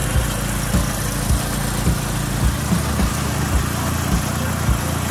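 Small riding lawn mower engine running steadily at low speed while the mower drives across grass, its mowing deck not engaged. Regular low thumps come about twice a second over the engine note.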